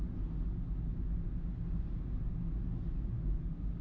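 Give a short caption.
Steady engine and tyre rumble heard inside a moving car's cabin.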